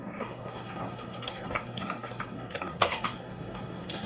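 Computer keyboard typing: a run of key clicks, with a louder cluster of keystrokes about three seconds in.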